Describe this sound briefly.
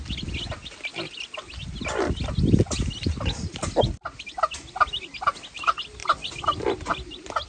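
Baby chicks peeping in quick chirps, with a hen clucking low.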